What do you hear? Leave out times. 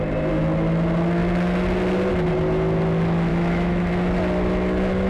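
Porsche 996 GT3 Cup race car's flat-six engine at full throttle, heard inside the cockpit.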